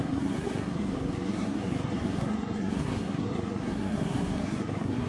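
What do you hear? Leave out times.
An engine running steadily at constant speed, with a slow, regular throb in its low drone.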